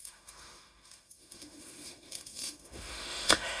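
Gold chain necklaces handled by hand: light metallic clinks and ticks as the links knock against each other and against metal rings. A sharper click comes near the end.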